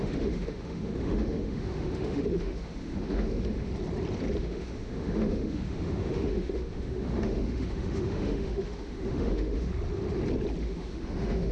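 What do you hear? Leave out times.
Wind buffeting a microphone on the deck of a rowing shell, mixed with water rushing along the hull, swelling and easing in a regular rhythm with the sculler's strokes.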